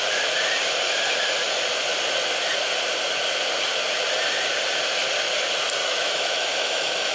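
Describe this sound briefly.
Hot-air gun of a Yihua 878AD rework station blowing steadily, shrinking heat-shrink tubing over a soldered wire splice.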